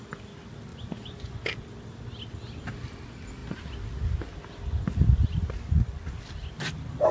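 Footsteps on pavement, with a low rumble about halfway through and a short dog vocalisation near the end.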